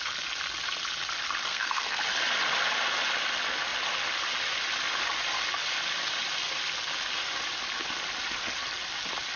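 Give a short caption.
Tilapia frying in hot oil in a metal wok, sizzling steadily, with a few light knocks of the spatula against the pan.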